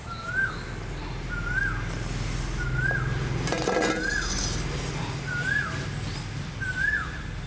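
A bird repeats a short note that rises and then falls, about once a second. A steel skimmer clinks against a steel plate and the kadhai, once about half a second in and in a cluster around three and a half seconds in.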